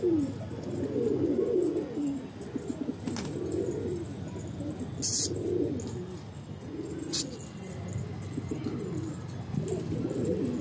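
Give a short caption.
Domestic pigeons cooing continuously, many low overlapping coos at once.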